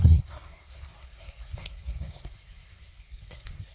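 A low wind rumble on the microphone for the first half second, then faint scattered clicks and rustles.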